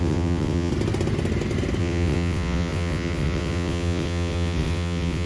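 Dense street traffic of motorcycles and cars crawling in a jam, small motorbike engines running close by in a loud, steady din.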